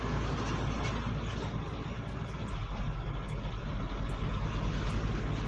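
Eicher Pro 2095 CNG truck driving on a highway, its engine and road noise steady inside the cab. The low engine drone changes about two and a half seconds in.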